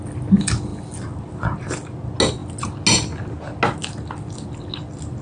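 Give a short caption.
Close-up mouth sounds of a person eating by hand: chewing, with scattered wet smacks and clicks as fingers are sucked clean.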